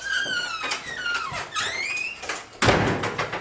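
A house front door squeaking on its hinges as it swings, a wavering squeal that falls and then rises in pitch, then shutting with a loud bang about two and a half seconds in.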